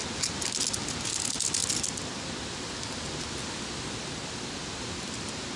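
A quick run of light metallic clicks and rattles over the first two seconds as a freshly degreased tapered roller bearing is turned over in the fingers, then only faint room tone.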